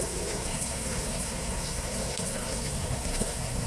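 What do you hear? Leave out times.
A few small sharp clicks and taps as small smartphone parts are handled and fitted by hand, over a steady background hiss and hum.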